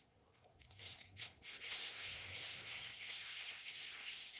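Small crawling baby-doll toy's gear mechanism whirring steadily as it crawls, starting about one and a half seconds in, after a few light clicks as it is handled and set down.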